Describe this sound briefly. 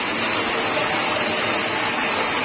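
Toroidal coil winding machine running steadily, its shuttle ring carrying copper wire around through the taped core: an even whirring hiss with a faint steady hum underneath.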